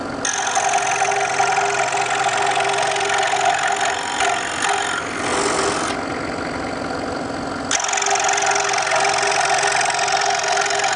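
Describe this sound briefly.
Scroll saw running, its reciprocating blade cutting through a thin wooden board.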